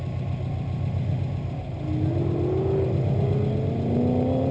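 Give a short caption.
Car engines revving on an autocross course, heard from the sidelines over a steady low rumble: several rising revs.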